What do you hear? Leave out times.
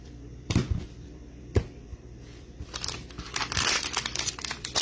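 Two short sharp taps.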